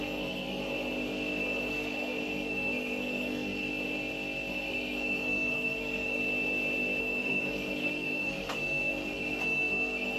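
Electric wet tile saw running freely with no load, its diamond blade spinning at a steady speed with a strong high whine over a steady motor hum. Two light knocks come near the end as a metal car stereo is set down on the saw table.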